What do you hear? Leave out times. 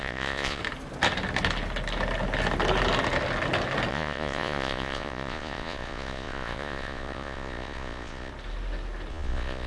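A heavy vehicle such as a truck running close by on the street.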